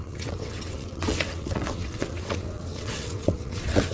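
A hand in a plastic glove mixing raw seasoned chicken pieces and chopped vegetables in a metal roasting tray: soft squelching and plastic rustling, with a few light clicks scattered through.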